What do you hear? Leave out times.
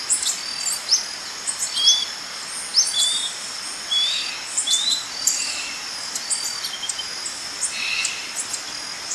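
Birds chirping and calling over a steady, pulsing insect trill.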